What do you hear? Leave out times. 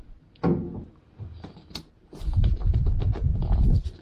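Small white cardboard product box handled and turned over in the hands.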